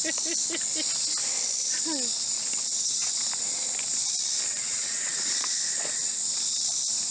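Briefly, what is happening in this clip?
Steady, high-pitched chorus of insects, with a few faint clicks and short calls over it.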